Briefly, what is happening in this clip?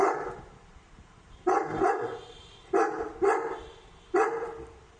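A St. Bernard barking.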